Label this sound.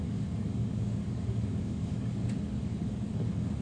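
rifle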